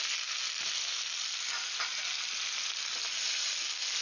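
Sliced onions sizzling in hot mustard oil in a metal wok, a steady frying hiss, while a metal spatula stirs and scrapes them against the pan.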